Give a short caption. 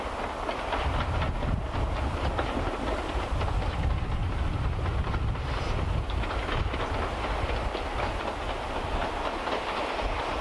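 British Rail Class 33 diesel-electric locomotive D6515, with its Sulzer eight-cylinder engine, running as it hauls a passenger train towards the listener, with the sound of wheels on the rails.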